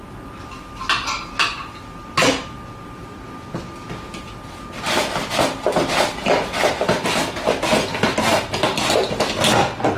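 A vegetable is slid back and forth over the blade of a plastic mandoline slicer. A few clicks and knocks of the plastic slicer and hand guard come first, then from about halfway through a quick run of scraping cutting strokes lasts about five seconds.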